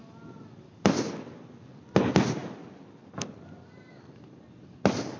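Aerial fireworks bursting in the distance: about five booms, each trailing off in an echo, one of them a sharper crack in the middle.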